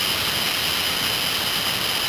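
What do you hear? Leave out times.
Kawasaki ZR-7S motorcycle at cruising speed: a loud, steady rush of wind and road noise on a low-mounted camera, with a constant high-pitched whine.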